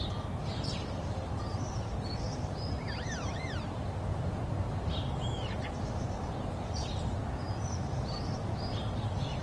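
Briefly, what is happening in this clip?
Birds calling over a steady low rumble of outdoor background noise.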